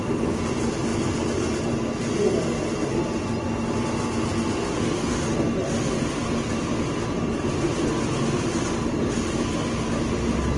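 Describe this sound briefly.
Machinery running steadily.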